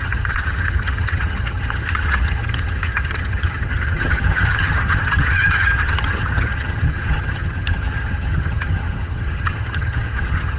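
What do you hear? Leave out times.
Mountain bike disc brakes squealing with a goose-like honk, about five short squeals.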